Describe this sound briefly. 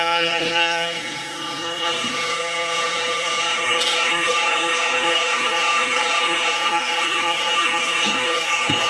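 Electric hair clippers buzzing steadily as they cut short hair at the nape of the neck, with scattered brief clicks as the blade meets hair and comb.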